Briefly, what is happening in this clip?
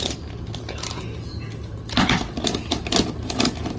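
Plastic Pyraminx Diamond twisty puzzle being turned quickly in the hands: a dense, irregular run of clicks and clacks.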